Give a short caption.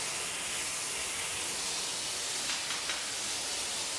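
Burner flame on a glassblowing lathe hissing steadily as it heats the glass frit and seal before they are pulled.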